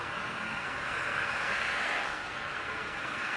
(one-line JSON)
{"title": "Facilities Services Complex, Austin, TX, USA - I-35 & Manor Thunderstorm Traffic", "date": "2015-06-28 12:32:00", "description": "Equipment: Marantz PMD661 and a stereo pair of DPA 4060s", "latitude": "30.28", "longitude": "-97.73", "altitude": "188", "timezone": "America/Chicago"}